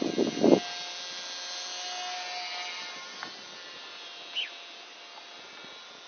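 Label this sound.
RC airplane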